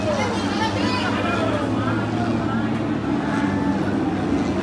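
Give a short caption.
Racing motorcycle engines running at speed around a circuit, a continuous engine noise with a few falling pitch sweeps as bikes go past.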